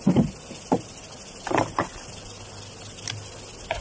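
Wooden hive frames and box knocking and scraping as a frame is worked loose and lifted out by a gloved hand: several short knocks and creaks.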